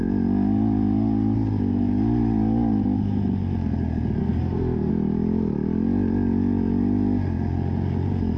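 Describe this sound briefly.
Dirt bike engine running hard, its pitch constantly rising and falling as the throttle is worked through the trail.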